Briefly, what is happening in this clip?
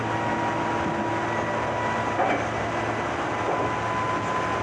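Meitetsu 6000 series resistance-controlled electric train running, its traction motor whine rising slowly in pitch as it gathers speed over a steady rolling rumble, with an occasional knock from the rails.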